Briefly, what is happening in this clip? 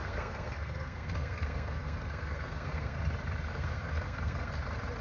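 Farm tractors' diesel engines running at low revs in a convoy, a steady low rumble, with indistinct voices mixed in.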